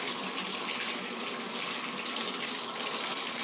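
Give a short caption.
Water running steadily from a tap into a bath.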